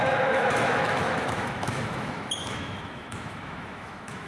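Basketball game sounds in a gym: a crowd of voices, loudest at the start and slowly fading, with a ball bouncing on the court. There is a short high squeak about two and a half seconds in and another near the end.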